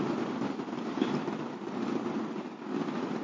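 Steady low background hum picked up by the microphone during a pause in speech, with a couple of faint clicks.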